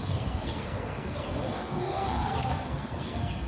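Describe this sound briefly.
Small birds chirping in short, repeated calls over a steady low rumble of street traffic.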